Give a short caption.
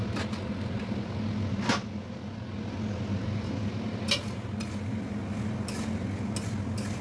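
Metal spatula stirring and scraping a stir-fry in an aluminium kadai, with frequent sharp clinks against the pan, over a light sizzle and a steady low hum.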